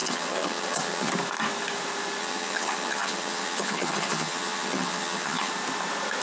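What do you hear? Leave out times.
Computer keyboard being typed on, faint irregular key clicks.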